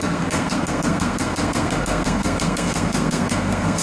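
Small spice jar of cinnamon being worked over the pizza to sprinkle it: a fast, even run of light clicks, about six a second, that stops about three and a half seconds in.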